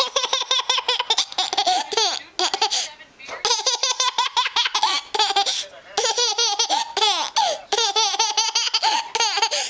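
A toddler laughing loudly in three long fits of quick, pulsing giggles, with short pauses about three and five and a half seconds in.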